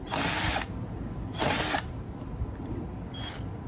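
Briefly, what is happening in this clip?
Cordless drill-driver unscrewing screws from a metal equipment case.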